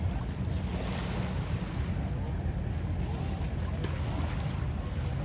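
Wind buffeting the microphone over the low, steady rumble of passing motorboats and the wash of their wakes.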